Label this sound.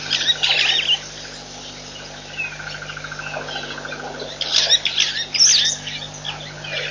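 bird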